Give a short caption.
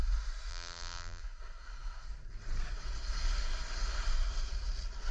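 Skis hissing and scraping over the snow on a steep run, swelling and fading in surges as the turns come, over wind buffeting the microphone.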